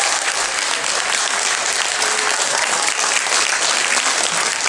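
Audience applauding: dense, steady clapping from a hall full of people at the end of a folk dance performance.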